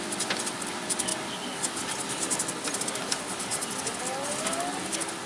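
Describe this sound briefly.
Hand rubbing oil finish into rough bark-covered root wood, giving quiet scratching and clicking in clusters.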